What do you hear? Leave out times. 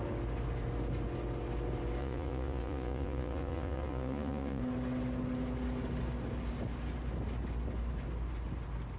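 Lincoln Mark VIII's 4.6-litre DOHC V8 running hard on a road course, its note climbing under throttle and dropping back as it lifts for corners.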